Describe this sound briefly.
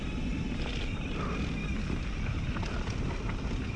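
Santa Cruz Hightower mountain bike rolling over dry, rocky dirt singletrack: steady wind rush and low rumble on the camera microphone, with the crunch of knobby tyres on loose gravel and scattered short clacks and rattles from the bike.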